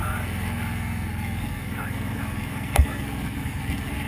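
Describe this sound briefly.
Motorcycle engine running steadily at cruising speed with wind rushing past, heard from on board the bike.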